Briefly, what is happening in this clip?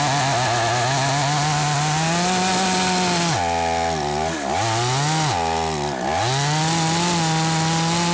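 Two-stroke petrol chainsaw cutting into the base of a tree trunk. The engine pitch keeps rising and falling as the chain works through the wood, with several brief drops to a lower speed.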